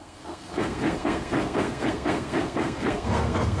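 Steam locomotive puffing, a steady run of about four chuffs a second that starts just under a second in.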